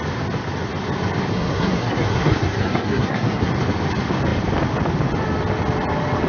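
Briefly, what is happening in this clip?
Indian Railways passenger trains running side by side, a steady rumble with wheels clattering over rail joints, heard through an open coach door.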